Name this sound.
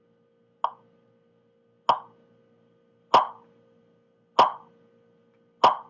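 metronome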